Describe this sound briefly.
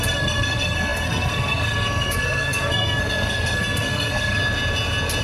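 Diesel locomotives running, a steady low engine rumble with a steady high whine on top and a few faint ticks.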